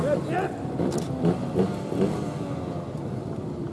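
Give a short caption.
Trials motorcycle engine blipped and revved in short bursts as a rider works through a rock section.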